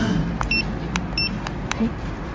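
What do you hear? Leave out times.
Tera 1100 handheld barcode scanner giving three short, high beeps, each one the sign of a successful read as the setting and test barcodes are scanned, with light clicks in between.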